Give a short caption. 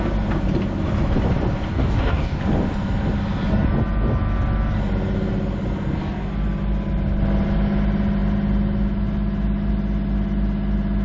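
Mini digger's diesel engine running steadily close by.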